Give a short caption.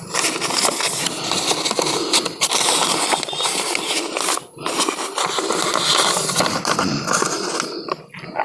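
A crinkly wrapper rustling and crackling as it is handled at close range, with many small clicks.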